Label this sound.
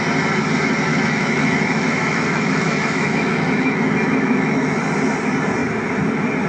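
diesel locomotive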